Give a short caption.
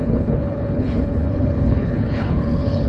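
Light rail tram running along its line, heard from inside the passenger car: a steady rumble of wheels and running gear with a steady whine held throughout. Faint passenger voices sit in the background.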